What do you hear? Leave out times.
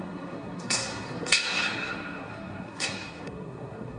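Steel shamshir sabres and bucklers striking each other in sparring.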